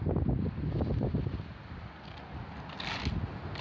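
Wooden push-along baby walker rolling over rough concrete, its wheels rumbling and the loose wooden blocks in its tray rattling. It is loudest for the first second and a half, then quieter, with a short scuff about three seconds in.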